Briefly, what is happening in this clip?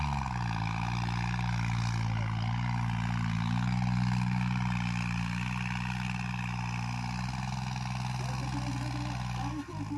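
New Holland tractor's diesel engine revved hard.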